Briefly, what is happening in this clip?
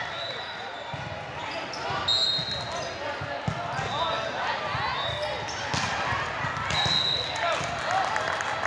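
A volleyball rally on a hardwood court in a large hall: sharp knocks of the ball being hit and brief high sneaker squeaks, among players' and spectators' calls.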